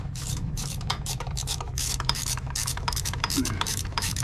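Socket ratchet clicking in quick, even strokes, about four a second, as new bolts are run down on a well pump's housing, over a steady low hum.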